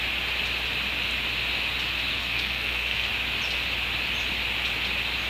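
Steady outdoor hiss of a wet tropical forest, even and unchanging, with a few faint high ticks and chirps scattered through it.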